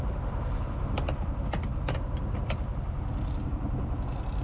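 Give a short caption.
Sailboat's inboard engine running steadily, heard as a loud low rumble throughout.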